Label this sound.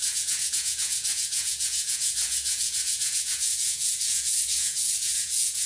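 scrub brush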